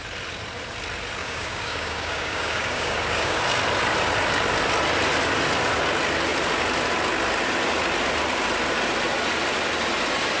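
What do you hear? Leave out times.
Alco 251 six-cylinder diesel of a 48 class locomotive running, heard close to its hood and radiator grille.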